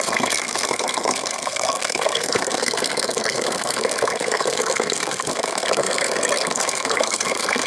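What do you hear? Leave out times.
Coffee pouring in a steady thin stream into a porcelain cup: a continuous splashing trickle of liquid falling into liquid, with no break.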